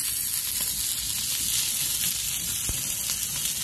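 Ribeye cap steaks sizzling steadily on grill grates over a charcoal fire in a Weber kettle, with a few faint pops.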